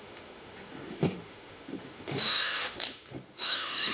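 Cordless drill/driver driving a coarse-threaded shell screw into a rubber Edison plug: a sharp knock about a second in, then two runs of the motor, a short one and, after a brief pause, a longer one running on through the end.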